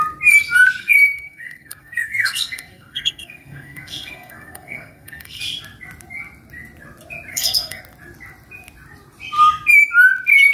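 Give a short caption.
Several lovebirds chirping and squawking in short, sharp, high calls at irregular intervals, some sliding down in pitch, as they feed from a hand.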